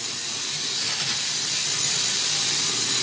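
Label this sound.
angle grinder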